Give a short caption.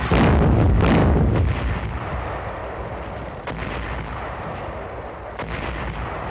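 Mortar fire and shell bursts.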